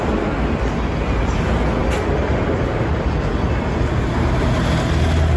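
Steady city street hubbub of traffic rumble. It grows louder near the end as a vehicle passes.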